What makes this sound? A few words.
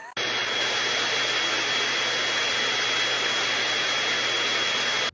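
appliance motor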